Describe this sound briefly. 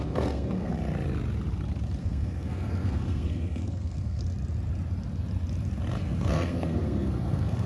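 A procession of cruiser and touring motorcycles riding slowly past in a steady stream, their low exhaust note continuous.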